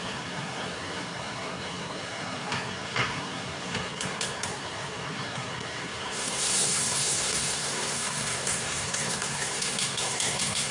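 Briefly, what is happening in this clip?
Oil in a nonstick frying pan on a gas burner.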